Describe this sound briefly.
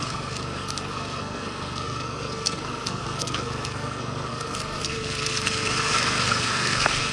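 Outboard motor running steadily on an inflatable boat, with water rushing and hissing along the hull.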